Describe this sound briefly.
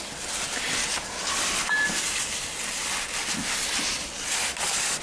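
A cloth rag rubbing and wiping oil off a torque converter's steel reactor shaft and the surrounding metal, in uneven strokes.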